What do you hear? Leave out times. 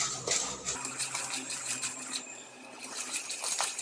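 Hand whisk beating a thick milk, sugar and milk-powder batter in a kadhai, with many light clicks and scrapes of the whisk against the pan as the lumps are broken up.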